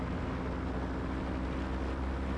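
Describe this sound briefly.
Paramotor engine and propeller running steadily.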